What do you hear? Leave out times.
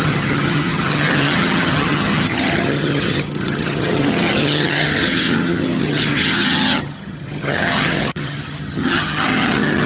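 Motocross dirt bike engines revving as they ride the track.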